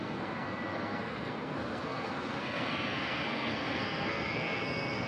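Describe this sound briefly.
Four-engine Airbus A340 jet airliner at takeoff power on its takeoff roll: a steady, loud rushing jet noise.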